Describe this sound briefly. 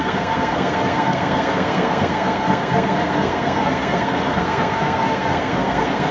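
Fellows Model 4-60 rack gear shaper running, its cutter head stroking up and down, a steady mechanical sound with a constant hum of several tones.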